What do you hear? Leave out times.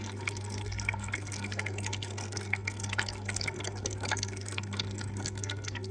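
Aquarium water trickling with fast, irregular drips and small splashes over a steady low hum.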